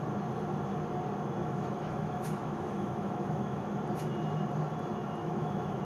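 A steady low hum with a couple of faint ticks about two and four seconds in.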